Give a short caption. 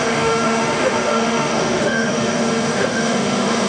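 Concrete mixer truck running while it discharges concrete down its chute: a steady mechanical drone and whine from the engine and the drum drive.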